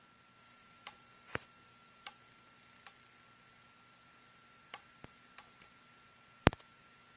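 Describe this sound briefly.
Vortex riflescope elevation turret being turned by hand, giving single, irregularly spaced detent clicks of uneven loudness. The owner considers the turret defective because its clicks land half a click off the marks.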